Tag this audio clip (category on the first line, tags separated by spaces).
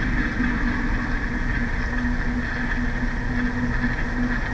Soundscapes > Nature
soundscape phenological-recording modified-soundscape field-recording alice-holt-forest data-to-sound natural-soundscape nature Dendrophone artistic-intervention weather-data sound-installation raspberry-pi